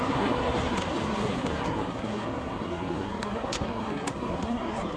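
Steady road noise inside a moving car's cabin, with a faint steady hum and a couple of light ticks about four seconds in.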